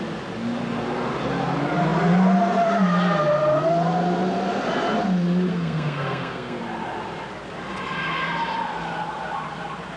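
A hatchback gymkhana car driven hard around cones. Its engine revs up and down several times as the driver accelerates and brakes between turns, and the tyres squeal as the car slides through the turns, most clearly in the middle and near the end.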